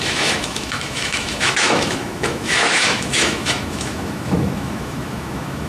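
A ratcheting torque wrench tightening a brake caliper bracket bolt, making several short rasping strokes, the loudest about three seconds in. The bolt is not yet at the 130 foot-pound setting, so the wrench has not clicked.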